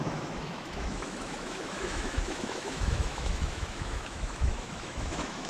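Sea water washing and lapping against shoreline rocks, with occasional gusts of wind buffeting the microphone.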